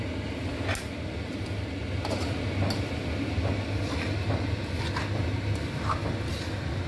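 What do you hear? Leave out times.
A steady fan-like mechanical hum throughout, with a metal spatula scraping and knocking against a steel kadhai at irregular moments as sugar is stirred into a dry, crumbly panjiri mix.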